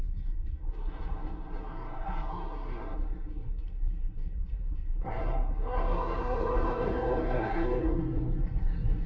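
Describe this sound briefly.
Freight locomotive's air horn sounding two long blasts as the train nears a grade crossing.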